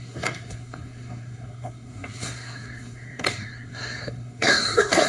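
A boy coughing several times in a quick burst, about two-thirds of the way in. Before it come a few faint clicks and taps, and a low steady hum runs underneath.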